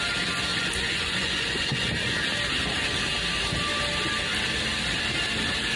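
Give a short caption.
Freshly harvested bush green beans snapped in pieces by hand: several crisp snaps at irregular intervals, the sound of firm, fresh pods. A steady hiss runs underneath.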